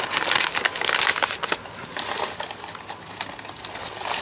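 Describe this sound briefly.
Plastic snack bag of Ding Dong mixed nuts crinkling as it is handled and a hand rummages in it.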